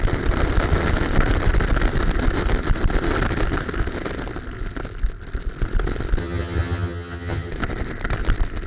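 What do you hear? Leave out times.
Go-kart engine running at high revs, heard from a camera mounted on the kart, with heavy low rumble from vibration; the engine note drops briefly several times as the throttle is lifted for corners.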